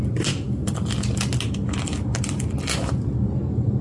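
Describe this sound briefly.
Plastic binder sleeves and card holders crinkling and clicking as photocards are handled.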